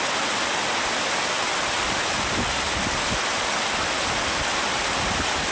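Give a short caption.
Heavy rain falling, an even steady hiss.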